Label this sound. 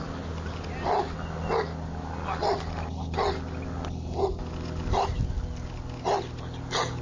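dog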